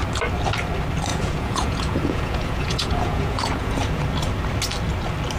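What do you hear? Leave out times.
Close-miked chewing and biting of mango slices dipped in shrimp paste (bagoong), heard as scattered small wet clicks and mouth noises.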